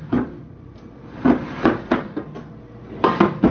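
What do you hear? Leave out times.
Washing machine pedestal drawer being worked.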